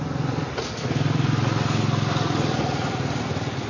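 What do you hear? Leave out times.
A motor vehicle passing by.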